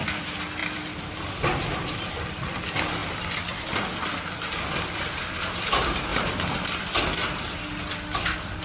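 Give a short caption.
High-reach demolition excavator's jaw attachment breaking up the top of a concrete tower: irregular cracks and knocks of concrete snapping and rubble falling.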